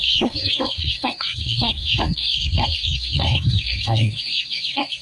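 Chicks peeping continuously, a rapid run of high falling notes several times a second. Under the peeping, a knife strikes and scrapes against a brick again and again as a frog is cut on it.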